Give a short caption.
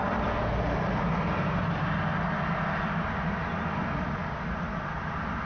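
Light road traffic.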